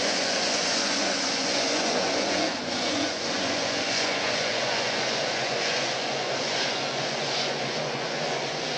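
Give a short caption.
Engines of a pack of dirt late model race cars running around the track together, a steady loud drone of several V8s.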